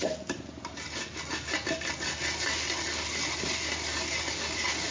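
Wooden pestle grinding whole coriander seeds and dried red chillies in a mortar by hand: a few sharp knocks at first, then a steady gritty rubbing as the pestle is worked round through the seeds.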